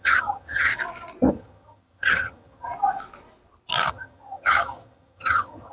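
A child biting and chewing a crunchy snack, with about nine separate crunches at an uneven pace.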